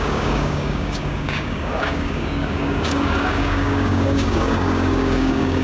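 A motor engine running steadily, its low hum rising slightly in pitch about four seconds in, with a few light clicks over it.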